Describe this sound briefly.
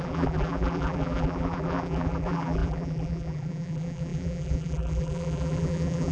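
Motorcycle engine running at a steady note under the rider.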